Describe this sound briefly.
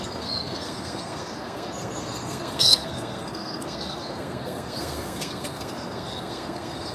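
Small songbirds chirping faintly now and then over steady outdoor background noise.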